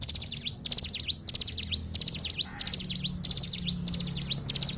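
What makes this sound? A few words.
prinia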